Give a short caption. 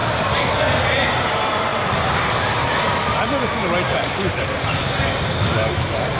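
Reverberant hubbub of a large hall full of volleyball courts: many people talking and calling out at once, with volleyballs being struck and bouncing on the hard court floor.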